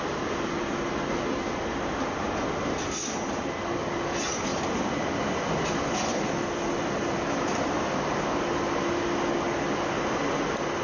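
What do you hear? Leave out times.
ÖBB Cityjet electric multiple units running through the station: a steady electric hum.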